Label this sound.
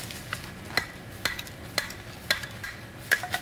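metal strikes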